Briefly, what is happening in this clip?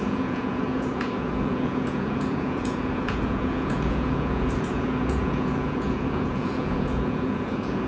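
Steady hum and hiss of a computer and room, with scattered faint clicks, likely mouse clicks.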